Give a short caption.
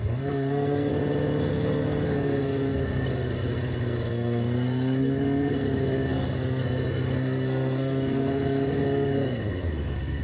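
Open-wheel dirt-track race car's engine, heard from the cockpit.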